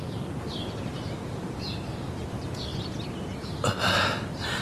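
A man drawing sharp, breathy gasps of pain about four seconds in, in two or three quick pulses, as the cut on his chest is touched. Faint small-bird chirps repeat steadily under an otherwise near-silent room.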